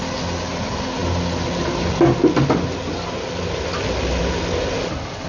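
Cut green beans and garlic sizzling in oil in a stainless steel pot as they are stirred, with a quick cluster of sharp knocks a little past two seconds in and one more near the end.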